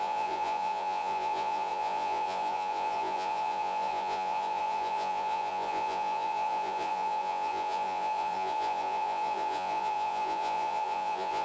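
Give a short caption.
Brother Fashion Maker electric sewing machine running steadily at speed, sewing an overlock stitch along a raw fabric edge: a loud, even motor whine over the rapid clatter of the needle strokes.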